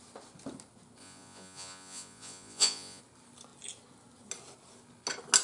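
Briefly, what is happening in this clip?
Clinks and light scrapes of kitchenware: a utensil and hands working pieces of brownie out of a glass baking dish and onto a ceramic plate. There are a few scattered clinks.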